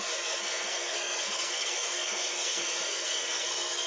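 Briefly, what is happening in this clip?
Electric motor of a model Hino 500 dump truck's tipper lift whining steadily as it slowly raises the dump bed.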